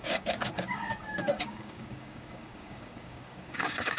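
Crinkling and rattling of a plastic breadcrumb packet being handled, in a spell of clicks at the start and a denser burst near the end. About a second in, a short falling bird call, like a chicken's, sounds in the background.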